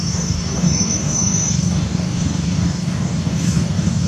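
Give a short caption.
Steady low motor-like rumble, with a few faint, short, high thin tones over it.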